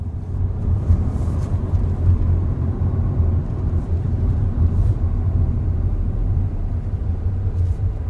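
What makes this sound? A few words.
car interior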